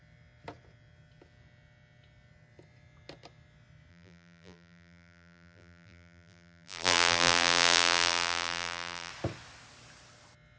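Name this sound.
sink water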